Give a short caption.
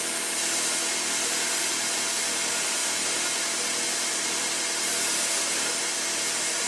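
Electric belt grinder running steadily with a steel knife blade held against its narrow abrasive belt, a hiss of grinding over the motor's hum, for the final polishing and sharpening of the edge.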